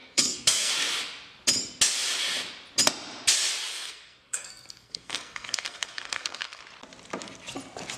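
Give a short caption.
Pneumatic rivet gun setting long pop rivets into an aluminium skid plate: repeated short hissing strokes, each with a sharp snap as the rivet stem breaks off.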